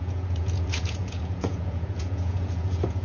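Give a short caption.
Baking paper crinkling and rustling with a few sharp clicks as dough is pressed flat by hand and rolled under the paper with a wooden rolling pin, over a steady low hum.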